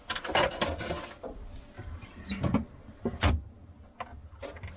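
Clattering and knocking of cooking gear being packed into a wooden campervan cupboard under the counter, with a run of rattles early and a single sharp knock about three and a half seconds in.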